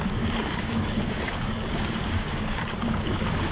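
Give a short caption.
River water rushing through riffles and splashing against a kayak's bow close to the microphone, a steady rush with many small splashes.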